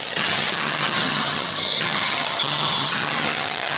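Basketballs bouncing on a hardwood gym floor: about six irregular thuds, each ringing on in the echo of the large hall.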